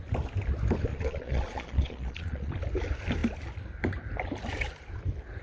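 Kayak paddle strokes in calm water: irregular small splashes and drips, over a low wind rumble on the microphone.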